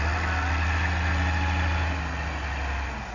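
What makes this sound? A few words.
wheel loader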